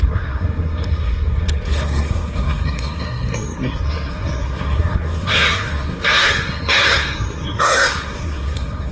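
A crow cawing four times in quick succession, starting about five and a half seconds in, with each call harsh and falling in pitch. A steady low rumble runs underneath.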